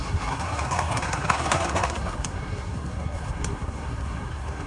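Riding noise from a bicycle on cracked asphalt: a low rumble with scattered clicks and rattles, thickest in the first two seconds or so.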